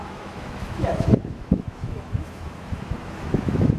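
Wind buffeting the microphone in an irregular low rumble, with a brief bit of a man's voice about a second in and a few short knocks near the end.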